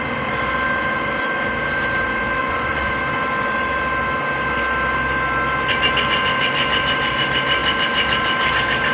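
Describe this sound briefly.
KCP truck-mounted concrete pump's engine and boom hydraulics running as the boom unfolds: a steady engine rumble with a constant whine on top.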